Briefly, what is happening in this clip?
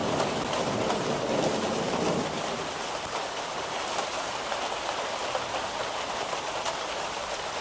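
Steady rain falling.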